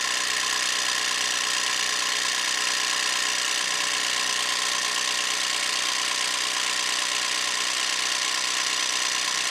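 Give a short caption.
Portable 12 V mini tyre-inflator compressor running steadily under load, pumping against a little over 2 bar as its pressure gauge creeps slowly upward.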